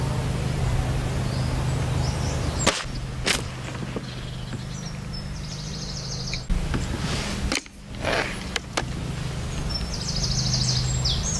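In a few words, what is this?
air rifle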